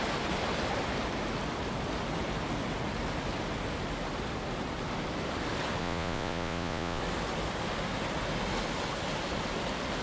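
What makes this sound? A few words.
water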